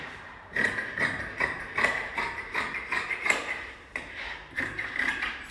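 Large steel tailor's shears cutting lining fabric on a table, a rapid series of crisp snips, about three a second.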